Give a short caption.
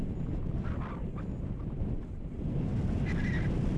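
Wind rushing over and buffeting the microphone of a selfie-stick action camera during a tandem paraglider flight, a steady low rumble.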